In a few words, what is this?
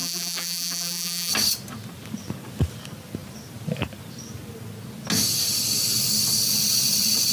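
CRT television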